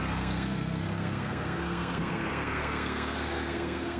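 Steady drone of a vehicle engine at an even pitch, mixed with road and wind noise, heard from a moving vehicle as it drives along.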